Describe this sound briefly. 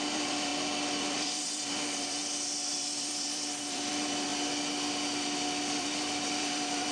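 Two-spindle CNC router running: the spindle motors give a steady whine while the bit cuts slots in a wooden panel.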